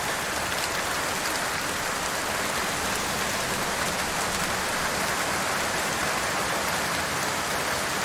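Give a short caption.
Steady rainfall, an even hiss of rain on a surface with a few slightly louder spatters.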